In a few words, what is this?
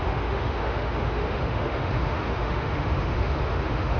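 vehicle engine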